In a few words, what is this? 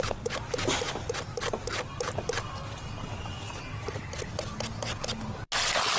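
water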